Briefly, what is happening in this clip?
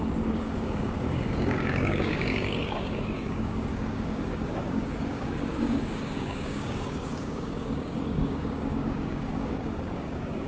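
Motorcycle engine running at cruising speed, with road and wind noise and surrounding traffic.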